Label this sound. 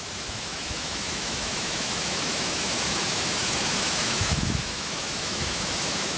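hiss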